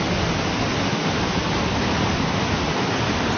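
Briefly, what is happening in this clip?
Steady rushing of a tall waterfall, an even noise across all pitches with no change in level.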